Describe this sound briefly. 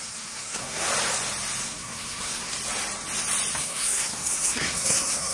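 Steady hissing rush of a fire hose spraying water onto a burning house.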